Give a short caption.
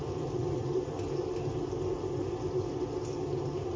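Steady whir and bubbling of cooking at the stove, with food frying in a pot of oil. A few light clicks come from the metal ladle against the pot.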